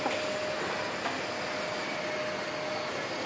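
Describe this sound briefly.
Battery-powered ride-on toy jeep driving, its electric drive motors and plastic wheels giving a steady whirring rumble with a steady whine.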